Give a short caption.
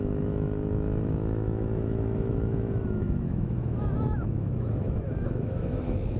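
Motorcycle engine running under way from the rider's seat.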